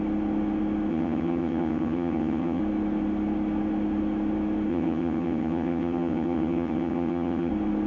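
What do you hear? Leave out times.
A vehicle engine idling steadily: a constant low hum whose pitch and level never change.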